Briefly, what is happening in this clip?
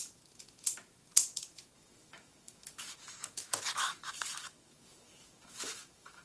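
A few sharp clicks and taps of drawing tools being handled on a table.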